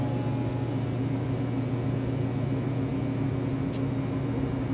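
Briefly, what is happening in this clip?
Steady machine hum throughout.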